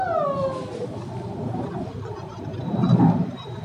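Alexandrine parakeet giving a short whining call at the start, about a second long, that rises briefly and then slides down in pitch. About three seconds in comes a louder, low, muffled bump or rustle.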